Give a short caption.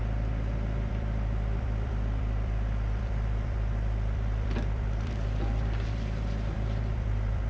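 Hyundai excavator's diesel engine running steadily under digging load, with a few sharp knocks of the bucket against soil and stone.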